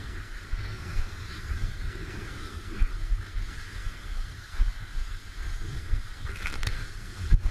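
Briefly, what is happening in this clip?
Wind buffeting a body-mounted action camera's microphone as a kiteboard planes over choppy water, with a steady rush of water and spray.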